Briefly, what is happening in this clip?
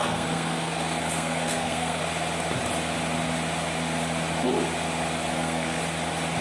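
A steady mechanical hum, like a running fan or appliance.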